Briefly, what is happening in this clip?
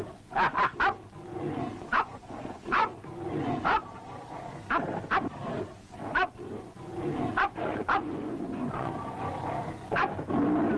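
A tiger snarling and roaring again and again, with repeated sharp cracks between the snarls.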